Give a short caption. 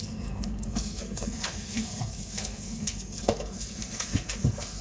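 Plastic cat-puree pouch being squeezed and pressed against the rim of a pet bowl: scattered small crinkles and clicks, with a few sharper taps, over a steady low background hum.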